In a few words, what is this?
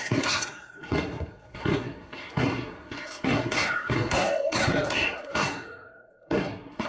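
gunshots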